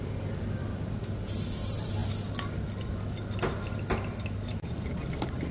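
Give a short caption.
Metal spoon stirring ice cubes in a tall glass of iced latte.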